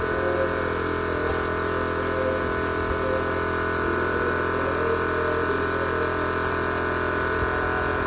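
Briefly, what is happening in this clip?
Air compressor running steadily for spray painting, a constant mechanical hum.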